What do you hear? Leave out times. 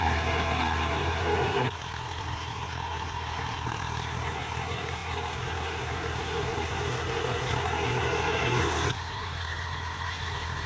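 Ghazi tractor's diesel engine running steadily as it pulls a tine cultivator and a wooden levelling plank through tilled soil, with a steady whine running along.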